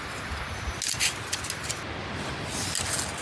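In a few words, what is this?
clicks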